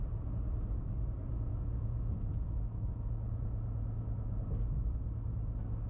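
Steady low rumble of a semi truck's engine and road noise heard inside the cab while cruising on the highway. Near the end there is a brief loud burst of noise.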